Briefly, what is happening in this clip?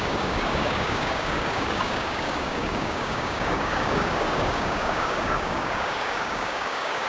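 Steady wash of shallow water and small waves on a sandy shore.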